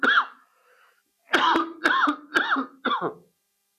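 A man coughing: a couple of coughs at the start, then after a short pause a run of four more.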